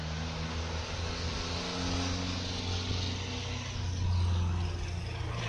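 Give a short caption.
A motor vehicle passing close by.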